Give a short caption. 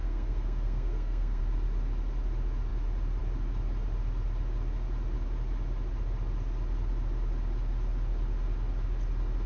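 Steady low rumble of wind on the microphone.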